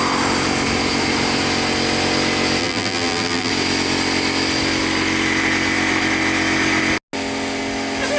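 Compressed-air paint spray gun hissing steadily as it sprays clear finish, over a steady motor hum. The sound drops out for an instant near the end.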